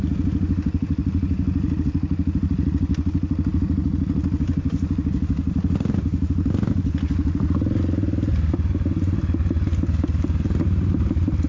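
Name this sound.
motorcycle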